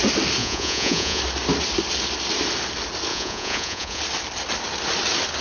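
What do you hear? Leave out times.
Thin clear plastic bag crinkling and rustling loudly as it is worked off a new welding helmet by hand.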